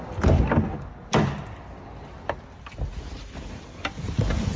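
Car door of a Mercedes SL500 being opened: two sharp clicks or knocks about a second apart as the handle and latch release, then a few lighter clicks and a low rumble near the end.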